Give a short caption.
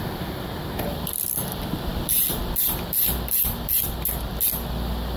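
Hand socket ratchet clicking as it is worked on a bolt holding a bracket on the engine block, loosening it. There are two short bursts of clicking first.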